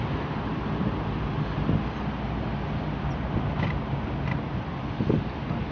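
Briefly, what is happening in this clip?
Steady engine and road noise heard from inside a moving car at city-street speed.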